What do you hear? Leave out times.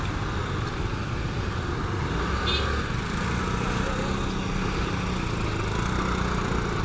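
Small single-cylinder Honda Dio scooter engine running at low speed in slow, crowded traffic, a steady low drone mixed with the engines of surrounding motorbikes and cars.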